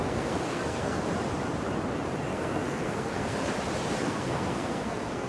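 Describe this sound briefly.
Steady wash of ocean surf, a continuous noise of waves breaking over a reef.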